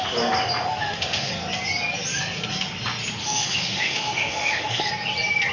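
Many caged birds chirping and whistling at once: a dense chorus of short, overlapping calls.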